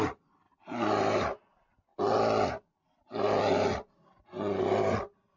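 A bear's low call, repeated about once a second, each call lasting about half a second with a short silence between them.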